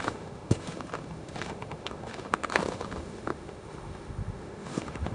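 Footsteps crunching on a gravel driveway: scattered light crunches and clicks at an uneven pace.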